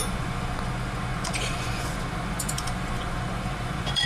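Thin layer of beaten egg sizzling in oil in a nonstick frying pan as it sets for a rolled omelette, a steady crackle with scattered light ticks. A brief cluster of clicks near the end.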